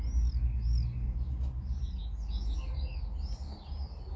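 Small birds chirping: a run of short, high, arched chirps, a few at first and then coming thick and fast in the second half, over a low steady rumble.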